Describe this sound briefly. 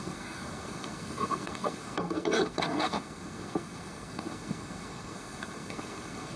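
Handling noise from working an eight-strand polyester rope splice with a Swedish fid: the rope rustles and creaks as a strand is forced through the tight braid.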